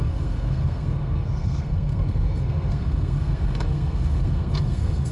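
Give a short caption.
Steady low rumble of a car driving slowly on a wet, slushy road, heard inside the cabin.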